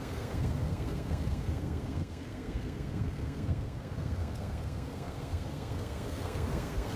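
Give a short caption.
Ocean surf breaking and washing onto a sandy beach, a steady rush of water with wind buffeting the microphone as a low rumble.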